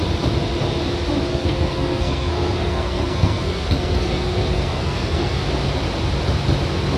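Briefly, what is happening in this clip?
Seibu 2000 series electric train running, heard from inside the car: a steady rumble of wheels and running gear with a steady hum over it.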